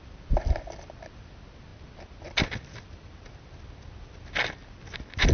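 A few short, sharp taps and scrapes, scattered a second or two apart with the loudest near the end: a sparrow pecking and hopping in snow and seed close to the microphone.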